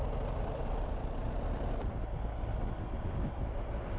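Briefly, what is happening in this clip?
Motorcycle on the move at around 68 km/h: a steady rush of wind and road noise over the engine's low drone, with wind buffeting the helmet-mounted microphone.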